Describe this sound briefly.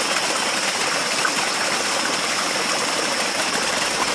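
Steady rushing of running water, even and unbroken, with a continuous high-pitched buzz held over it.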